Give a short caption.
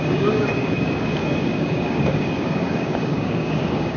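Steady background din of a busy public space, with faint distant voices and a thin, steady high-pitched whine.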